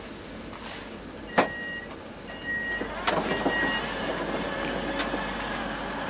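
Passenger train door alert: three short two-tone beeps, the first with a sharp click. The door then opens with a couple of clunks, and a steady rush of station noise comes in.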